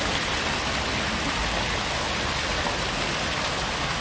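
Fountain water jets splashing steadily into the basin, an even rushing hiss with no let-up.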